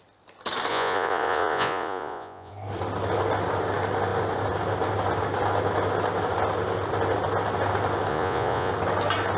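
A three-chamber lottery draw machine mixing numbered balls, with a dense clatter of balls as it starts. After a short lull, a steady motor hum sets in under the continuous rattle of the balls tumbling in the chambers.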